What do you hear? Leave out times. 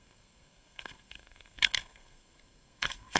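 Irregular short clicks and scraping knocks, in about half a dozen clusters over a low hiss, picked up underwater by the camera on the fishing line.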